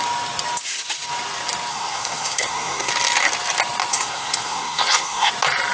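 Irregular metal clicks, clinks and knocks of a Harbor Freight resin pressure pot being opened: its wing-nut lid clamps swung free, the lid lifted off and the resin-filled mold taken out.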